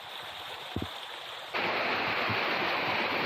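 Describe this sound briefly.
Rushing water of a mountain gorge stream and small waterfalls: a steady hiss that changes abruptly in tone and loudness several times, one stretch a brighter, higher spray and one much quieter.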